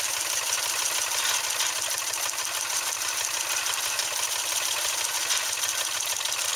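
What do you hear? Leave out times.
Antique steam engine driving a stationary straw baler through a long flat belt, the machinery running with a steady mechanical noise.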